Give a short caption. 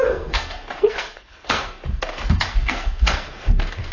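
An irregular run of knocks and thuds: footsteps on a hardwood floor and the bumps of a handheld camera being carried at speed, with brief voices at times.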